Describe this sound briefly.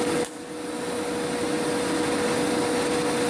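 TIG welding a 2-inch pipe: a steady hissing arc with a constant hum.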